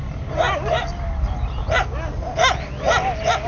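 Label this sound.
dog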